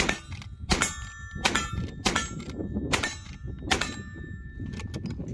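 Lever-action rifle firing six shots about two-thirds of a second apart, each shot followed by the ringing clang of a steel target being hit.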